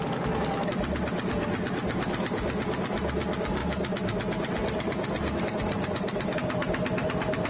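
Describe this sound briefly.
Vintage Landini L55 tractor's single-cylinder hot-bulb engine running under load while pulling a plough, with a steady, rapid beat.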